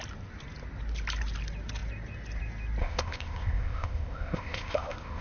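Fish and a mesh net being handled at the side of a wooden canoe: scattered sharp knocks and small water sounds, over a low steady rumble.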